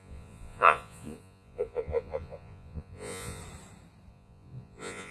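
A puppy yapping and barking in short bursts, with a quick run of about six high yips around one and a half seconds in.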